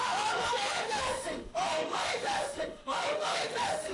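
A man and a woman shouting together in loud, fervent prayer, in phrases broken by two short pauses.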